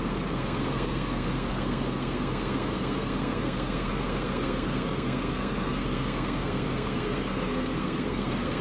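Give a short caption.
Rice mill running steadily while it hulls the rice: a loud, continuous machine drone with a dense rush of noise over it.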